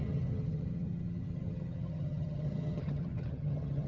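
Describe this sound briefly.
1987 Jeep Comanche's AMC 4.0L straight-six running while the truck is driven, heard from inside the cab.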